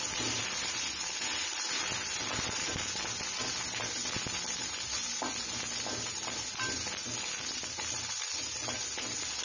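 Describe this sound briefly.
Diced carrot, green beans and scrambled egg sizzling in oil in a kadai over a high flame, with a spatula scraping and tapping against the pan as they are stirred.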